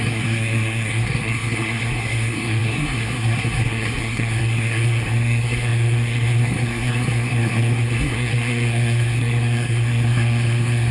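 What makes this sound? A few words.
microlight engine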